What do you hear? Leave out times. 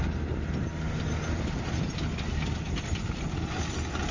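New Holland T6.130 tractor engine running steadily under load as it pulls a John Deere grain drill.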